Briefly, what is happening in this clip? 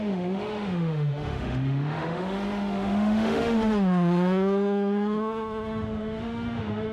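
Rally cars driven hard past the roadside one after another, their engines revving high and dropping again and again with gear changes and lifts off the throttle, with tyres skidding on loose gravel.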